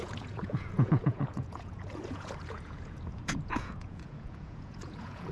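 Water sloshing around a kayak, with a quick run of low knocks about a second in and two sharp clicks a little past the middle.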